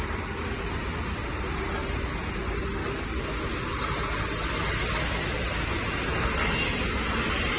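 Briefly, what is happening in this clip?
Canvas-covered military trucks driving past in a column: steady diesel engine and tyre noise.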